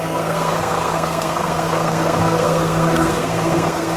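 A steady, low mechanical hum at one constant pitch, which stops shortly before the end.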